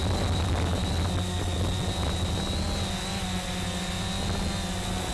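Quadcopter's motors and propellers running steadily, heard from the camera on board the drone: a loud, even low hum with a thin high whine over it.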